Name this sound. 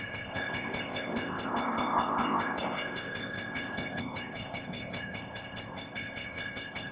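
crossing bell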